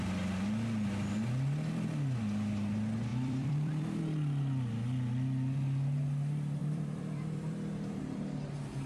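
Lamborghini Aventador's V12 idling, then revved in three quick rises and falls of pitch, the second and third bigger than the first. It then holds a steady, slightly higher note as the car pulls away.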